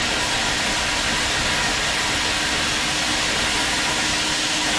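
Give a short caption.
Bestarc BTC500DP air plasma cutter at 50 amps cutting through 11 mm solid steel plate.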